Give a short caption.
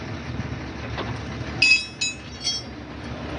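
Spanners clinking on the steel U-bolts and hanger of a lorry's rear leaf-spring suspension as a broken main leaf spring is taken off: scattered sharp metal clinks.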